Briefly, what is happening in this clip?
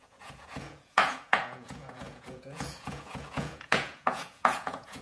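Knife chopping sliced cucumber on a wooden cutting board.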